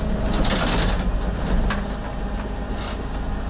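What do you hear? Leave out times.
City bus engine and drivetrain running while the bus is driven, heard from inside the cab: a low rumble with a hum that rises and falls in pitch in steps as the bus speeds up and slows.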